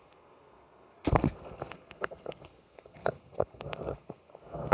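Water splashing and sharp slaps as a smallmouth bass held by the lip is lowered into the river for release, starting with a loud thump about a second in, then irregular slaps and clicks.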